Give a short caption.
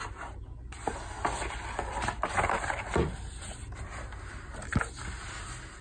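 A cardboard shipping box being unboxed.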